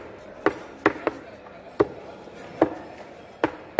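Big knife chopping through a large fish into chunks on a wooden block: about eight sharp chops, unevenly spaced, each a hard knock as the blade hits the wood.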